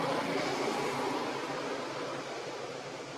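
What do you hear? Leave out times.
A vehicle passing.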